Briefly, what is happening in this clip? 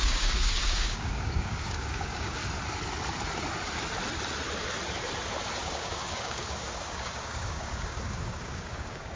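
A vehicle running along a flooded road.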